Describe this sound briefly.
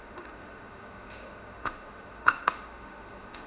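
Sharp plastic clicks and knocks of an action camera's clear housing and helmet mount being gripped and tugged on a motorcycle helmet, testing the stuck-on mount's hold. A handful of scattered clicks.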